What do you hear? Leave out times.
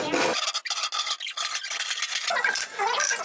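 Hand woodworking tools on softwood, in several short cuts.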